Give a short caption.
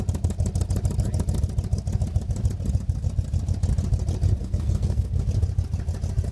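1966 Chevrolet C10 pickup's engine running steadily, a continuous low exhaust rumble.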